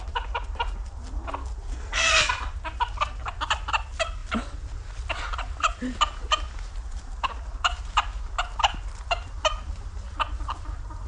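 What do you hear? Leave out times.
A flock of backyard hens clucking and pecking as they tear into a mat of sprouted oat microgreens.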